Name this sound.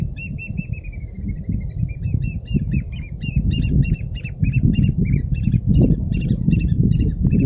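bird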